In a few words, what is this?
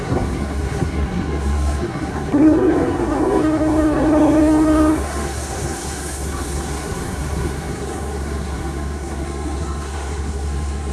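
passenger train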